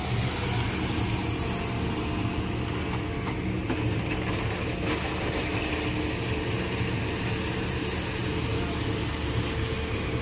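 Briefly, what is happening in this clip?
Caterpillar 320D2 excavator's diesel engine running steadily with its hydraulics working as the boom and bucket swing.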